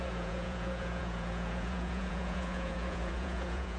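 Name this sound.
diesel engine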